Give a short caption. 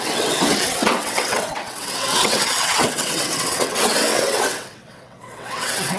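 Radio-controlled monster trucks racing down a drag track, a dense mechanical whir of motors, gears and tyres.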